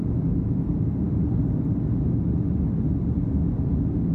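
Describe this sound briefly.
Steady low rumble inside the cabin of a Boeing 737-700 on final approach: its CFM56-7B engines and airflow over the airframe, unchanging throughout.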